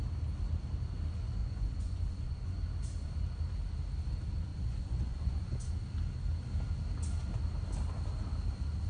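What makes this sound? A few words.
freight train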